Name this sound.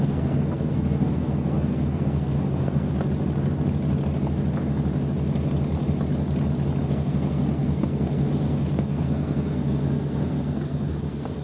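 engine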